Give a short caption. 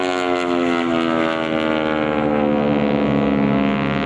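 Several North American T-6 Texans' Pratt & Whitney R-1340 nine-cylinder radial engines and propellers running overhead. Their pitch rises and falls as the aircraft move through their manoeuvres.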